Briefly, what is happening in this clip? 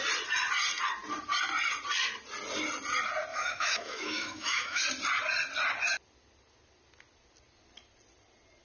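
Metal wire whisk scraping and stirring thick curry roux paste around a pan, in repeated uneven rasping strokes.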